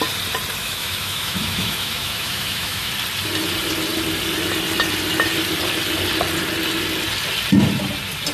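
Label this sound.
frying pan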